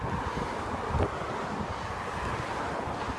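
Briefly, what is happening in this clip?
Wind blowing on the microphone in uneven gusts while cycling, over the steady hiss and hum of car traffic passing in the lanes alongside.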